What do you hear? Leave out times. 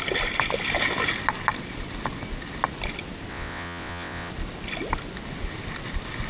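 Handling noise close to the microphone as an angler works in tall bankside grass to land a trout: soft rustling and scraping, broken by scattered sharp clicks and knocks.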